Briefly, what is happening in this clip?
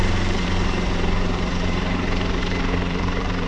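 Leonardo AW189 twin-turboshaft helicopter climbing away after take-off: a steady low rotor drone over engine noise. It gradually fades as the helicopter draws off.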